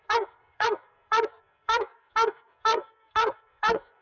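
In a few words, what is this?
dog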